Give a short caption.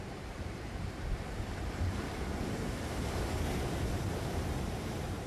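Sea waves breaking and washing onto a rocky shore.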